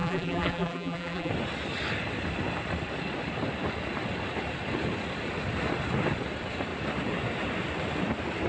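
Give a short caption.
Motorcycle riding at road speed: a steady rush of wind buffeting the microphone over the bike's running engine.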